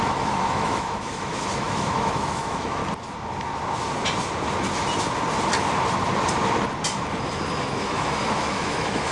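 Passenger train running at speed, heard from inside the carriage: a steady rumble of wheels on rail with a steady hum. The level dips for a moment a few times.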